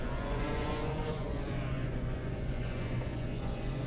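DJI Matrice quadcopter drone's rotors spinning up and lifting off: a steady buzzing hum whose pitch rises in the first second, then holds.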